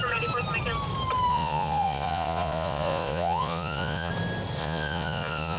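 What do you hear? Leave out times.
Police siren wailing.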